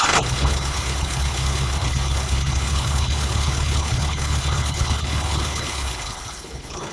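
Nissan 1400's A14 four-cylinder engine, on a newly fitted Weber 36 DCD carburettor, catching almost at once after cranking and then running steadily. The sound eases off about five and a half seconds in and cuts off near the end.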